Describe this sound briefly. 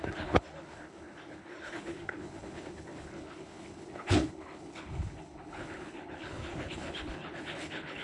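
Siberian husky panting fast and steadily, heat panting that keeps up even in an air-conditioned room.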